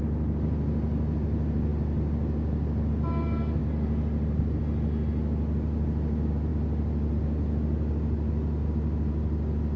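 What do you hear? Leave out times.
Diesel engine of a standing passenger train idling with a steady low hum.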